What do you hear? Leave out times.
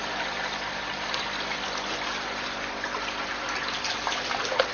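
Pond water trickling steadily, with a few light splashes and drips as a koi in a net and handling bag is lifted from the water into a measuring tub. A faint steady hum runs underneath.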